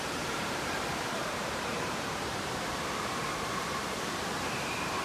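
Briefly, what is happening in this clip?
Steady din of an indoor water park: rushing water from the pool and slides, with faint distant voices.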